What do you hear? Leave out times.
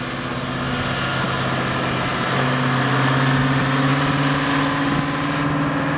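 Fiat 190F35 tipper truck's diesel engine working hard uphill as the truck approaches and passes close, a loud racket.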